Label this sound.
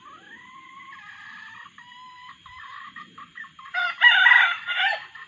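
rooster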